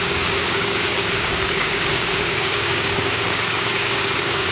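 A steady mechanical hum, one constant droning tone over an even hiss, unchanging throughout.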